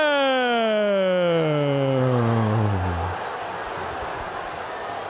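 A long, drawn-out vocal cry at a missed goal chance, sliding steadily down in pitch and dying away about three and a half seconds in. After it comes a steady rush of stadium crowd noise.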